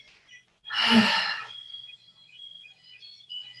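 A woman's audible sighing exhale, one breath of under a second about a second in, followed by faint, thin high-pitched tones.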